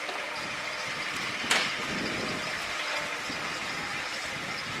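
Steady machine hum with scattered crowd chatter, and one sharp knock about one and a half seconds in.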